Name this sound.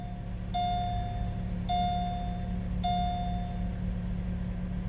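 car engine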